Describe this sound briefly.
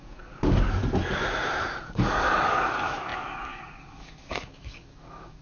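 Meal-kit packaging being handled: plastic liner bags and paper rustling and crinkling.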